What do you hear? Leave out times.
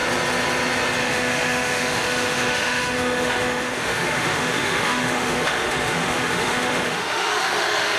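Stationary woodworking machines milling an oak board, in a run of short cut-together passes: a table saw ripping and a jointer planing, each with a steady motor and cutting noise.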